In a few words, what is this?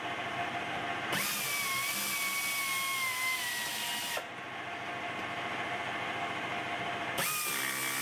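power tool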